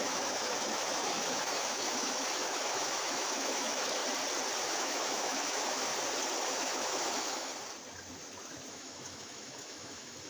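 Stream water running over rocks into a pool, a steady rush that drops to a softer level about seven and a half seconds in.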